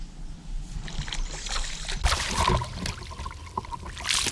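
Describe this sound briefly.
A crappie being landed into a small fishing boat: scattered bumps and clicks of handling.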